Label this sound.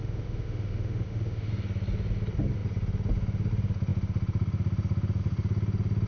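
ATV engine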